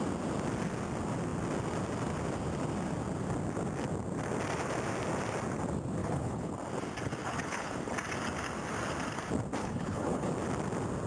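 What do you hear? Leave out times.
Wind rushing over the microphone of a camera carried by a skier moving downhill: a loud, steady rush of noise.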